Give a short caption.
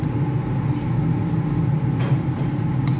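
A loud steady low drone with a faint constant hum, from the kitchen where the stew is cooking. A metal ladle stirring the stew scrapes and clicks against the steel pot a few times.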